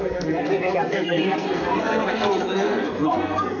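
Several men talking over one another, overlapping speech with no other clear sound.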